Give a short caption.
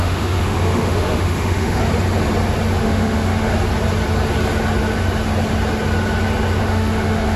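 Volvo B7TL double-decker bus's diesel engine running hard under load, heard from inside the lower deck.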